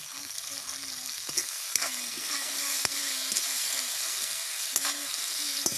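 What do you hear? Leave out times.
Bitter gourd pieces sizzling in hot oil in a kadai, stirred with a steel spoon that scrapes and clicks against the pan a few times.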